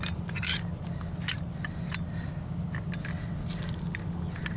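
A heavy truck's diesel engine idling steadily, with scattered sharp metallic clinks of chain and rigging hardware being handled.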